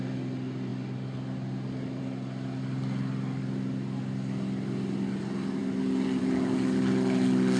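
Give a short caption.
Cessna T206H Turbo Stationair's turbocharged six-cylinder Lycoming engine and propeller at takeoff power during the departure roll and liftoff. The steady engine note grows steadily louder as the aircraft approaches.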